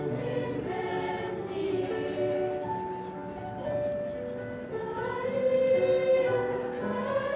Soundscapes > Other
children's choir 3
A children's choir from a Catholic school in Lyon singing in front of their parents. Recorded with a ZOOM H4N pro